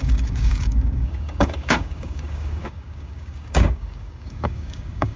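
Car running with low road rumble that dies away about a second in, then a few latch clicks and a car door slamming shut nearly four seconds in, followed by lighter knocks.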